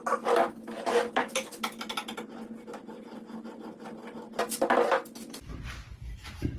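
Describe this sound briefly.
Wooden boards knocking and clattering on a workbench as they are handled.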